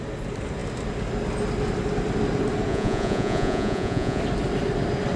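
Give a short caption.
Passenger coaches of a long-distance train rolling steadily past on the rails: a continuous rumble of wheels on track, with a few sharp knocks.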